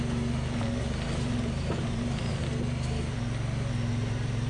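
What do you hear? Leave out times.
A motor vehicle's engine running at a steady speed, an even drone that holds its pitch throughout.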